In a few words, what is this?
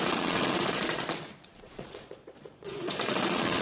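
sewing machine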